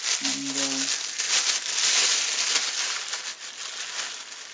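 Plastic bag crinkling as hands rummage in it for small metal nuts, loudest about one and a half seconds in.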